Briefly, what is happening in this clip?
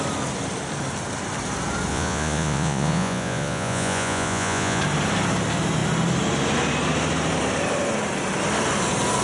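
Diesel engines of loaded logging trucks pulling trailers, working hard as they pull away, the engine note rising in pitch and dropping back several times as they go up through the gears.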